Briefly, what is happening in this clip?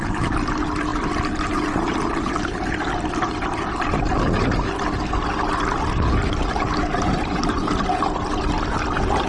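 Steady flowing, trickling water in a goldfish tank, heard from under water, with a faint steady hum beneath it.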